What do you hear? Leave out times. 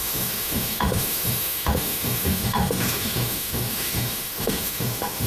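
Chicken, yogurt and masala sizzling in a hot metal pot while a spoon stirs and scrapes them, knocking against the side of the pot now and then. The yogurt is being fried into the masala (bhuna).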